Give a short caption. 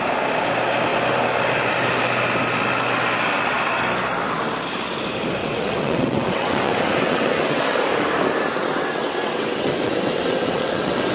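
Tractor engines running as tractors drive past one after another.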